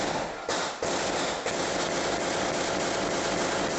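Gunfire from a shootout, recorded on a phone: a dense, unbroken run of rapid shots with sharper cracks standing out under a second in and again after about a second and a half.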